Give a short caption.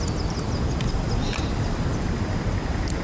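Birds chirping and trilling over a steady low background rumble, with a few faint sharp clicks.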